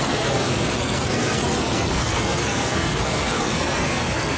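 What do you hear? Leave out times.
Shallow stream rushing steadily over rocks, with a few brief splashes from wading through it.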